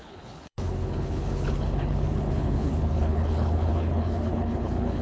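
Steady low drone of a tour bus's engine and road noise heard from inside the cabin while driving, starting abruptly after a brief gap about half a second in.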